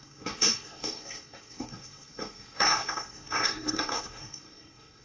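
Metal spoon knocking and scraping against the pot while stirring thick apricot jam, a few scattered clinks with one sharp knock about three seconds in.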